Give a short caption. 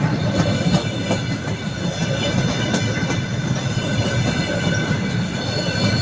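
Train of empty flat wagons rolling past close by: steady rumble and clatter of wheels over rail joints.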